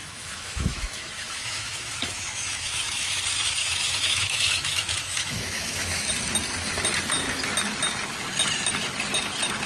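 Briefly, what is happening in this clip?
Battery-powered plastic toy trains running on plastic track.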